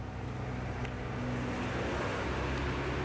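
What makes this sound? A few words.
vehicle engine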